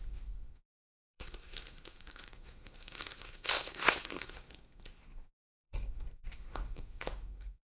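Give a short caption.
Trading-card pack wrappers being torn open and crinkled, with cards handled and slid against each other: a string of short, uneven rips and rustles.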